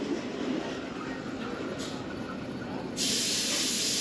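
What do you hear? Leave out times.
The 5UP Green Line express passing on the next track at speed.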